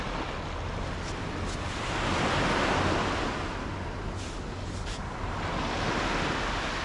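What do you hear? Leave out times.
Sea waves breaking and washing up the shore.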